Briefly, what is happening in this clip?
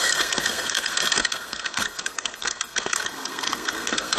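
Honda CR250 two-stroke single-cylinder motocross engine being ridden, its revs rising and falling over and over as the throttle is worked. Many sharp clicks and knocks sound over the engine.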